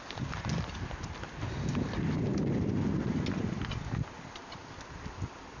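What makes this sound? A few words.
wind noise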